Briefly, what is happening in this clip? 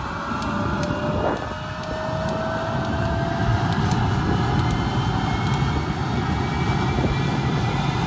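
TS-11 Iskra's single turbojet engine: a whine falling in pitch as it winds down.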